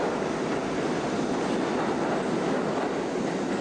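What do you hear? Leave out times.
R68 subway train on the D line pulling out of an underground station. A low hum and rising motor whine sound as it accelerates.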